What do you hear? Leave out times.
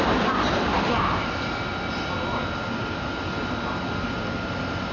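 Inside an Alstom Metropolis metro car: a steady low rumble and hum as the train comes into the station.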